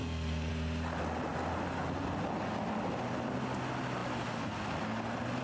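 Recovery vehicles' engines running under load as a stuck delivery van is towed out of a ditch. About a second in, a loud rushing noise joins the engine hum and holds steady, then cuts off suddenly just before the end.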